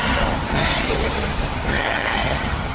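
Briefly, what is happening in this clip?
A woman's faint breathing.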